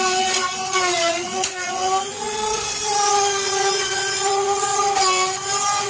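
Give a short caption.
Corded high-speed rotary tool grinding on a rusty steel tailgate flange: a steady motor whine that dips and wavers as the bit bears into the metal, with a few sharp ticks.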